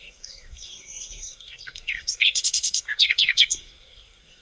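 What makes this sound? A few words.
bird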